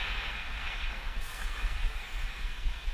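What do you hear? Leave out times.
Low wind rumble on the microphone of a camera riding through dense city traffic, over the steady noise of the surrounding cars, buses and vans, which swells a few times as vehicles pass close by.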